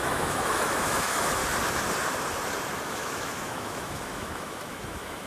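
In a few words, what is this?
wind and waves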